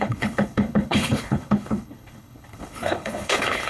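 A woman's voice makes a quick run of short, evenly spaced sounds for about the first two seconds. A single sharp click comes about three and a half seconds in.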